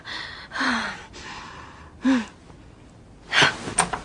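A woman's two short, breathy gasps, about a second in and again just after two seconds. Near the end comes a sharp, sudden noise followed by a couple of clicks, loud enough to wake the house.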